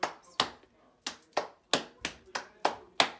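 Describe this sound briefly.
Body percussion by one person: a string of sharp hand claps and pats on the lap, played in the uneven rhythm of a short rhyming poem whose words are mouthed rather than spoken.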